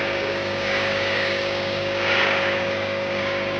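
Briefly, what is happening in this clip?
Five-gas exhaust analyzer's internal sampling pump running with a steady hum of several fixed tones while the analyzer warms up and zeroes.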